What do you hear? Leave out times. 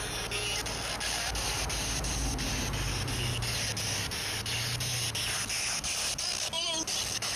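Steady hiss of noise spread evenly from low to high pitches.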